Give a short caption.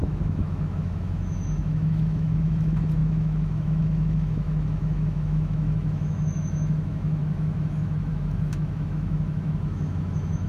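Engine of a loaded stone-hauling truck running steadily at low speed, heard from inside the cab as a steady low drone while the truck creeps along.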